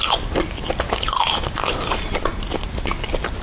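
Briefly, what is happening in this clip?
Mouth chewing a soft, foamy vegan marshmallow: sticky, wet smacking with many irregular sharp clicks.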